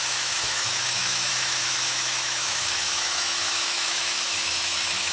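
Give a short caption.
A Makita 110-volt, 450-watt electric hedge trimmer with a 70 cm blade runs steadily at full speed, its reciprocating blades giving a loud, even buzz.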